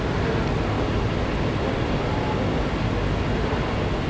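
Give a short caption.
Steady background room noise with no speech: an even hiss over a constant low rumble, unchanging throughout.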